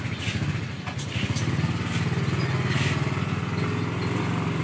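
A small engine running with a rapid, steady beat, getting louder about one and a half seconds in, with a few light knocks in the first second or two.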